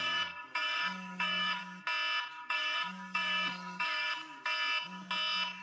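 A smartphone's wake-up alarm ringing on its speaker: a repeating pattern of bright tones about every two thirds of a second. A low buzz comes in roughly one-second spells, the phone vibrating on the wooden chair seat it lies on.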